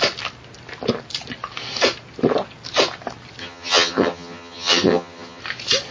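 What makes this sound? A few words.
swallowing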